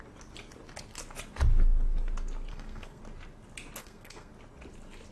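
Light clicks and crackles of cooked red shrimp shells being pulled apart by hand, with one dull thump about one and a half seconds in whose deep rumble fades away over the next second or so.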